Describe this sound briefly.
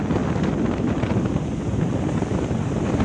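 Strong gusty wind buffeting the microphone over the wash of breaking surf.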